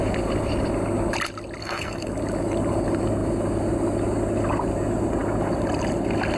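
Water lapping and sloshing against a concrete breakwater edge over a steady low hum, with one brief sharp sound about one and a half seconds in.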